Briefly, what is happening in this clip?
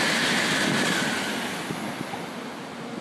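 Tokaido Shinkansen bullet train passing through the station at speed.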